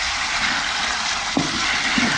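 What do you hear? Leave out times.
Sliced onions sizzling in oil in an aluminium karahi with a steady hiss, stirred with a wooden spoon that scrapes and clicks sharply against the pan many times.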